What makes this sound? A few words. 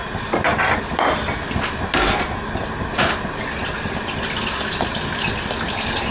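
kitchen tap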